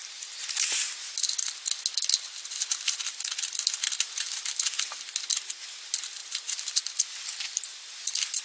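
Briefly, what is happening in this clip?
Light, irregular clicks, taps and rattles of plastic and small metal parts as the plastic engine cover of a petrol multi-tool is handled and its screws are turned back in with a small hex key.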